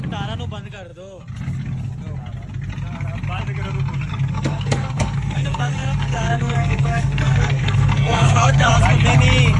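A car engine idling steadily, with people talking over it.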